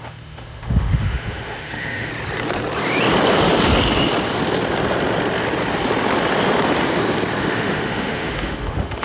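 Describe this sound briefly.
Losi TEN-MT brushless electric RC monster truck running flat out on loose gravel.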